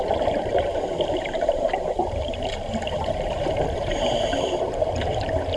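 Scuba regulators bubbling underwater as divers exhale, a dense muffled gurgle with most of its sound low down. A brief high hiss comes about four seconds in as a diver draws a breath through the regulator.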